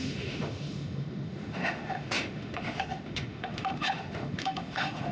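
A utensil scraping and tapping inside a frying pan to knock out scrambled eggs, making a run of sharp, ringing clinks that starts about two seconds in.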